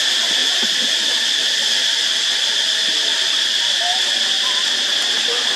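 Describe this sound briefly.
Insects droning steadily at a high pitch.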